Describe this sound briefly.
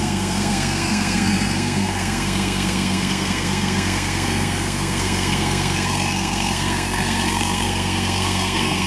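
Mahindra Yuvo 585 tractor's four-cylinder diesel engine running steadily under load while it drives a rear rotavator, puddling a flooded paddy field.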